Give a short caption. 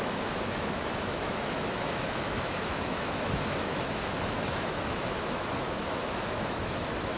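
Steady rushing of ocean surf, waves breaking and washing in an unbroken roar of white noise.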